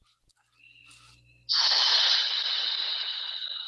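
A sudden breathy hiss of air that starts just before two seconds in and slowly fades.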